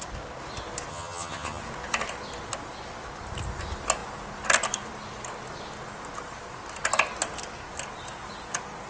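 Irregular small metallic clicks and taps as a drive Bowden cable end and its tension spring on a ride-on mower are worked by hand, with a few sharper clicks about four and a half and six and a half seconds in.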